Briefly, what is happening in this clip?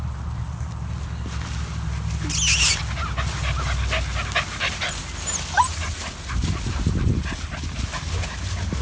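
Young puppies playing.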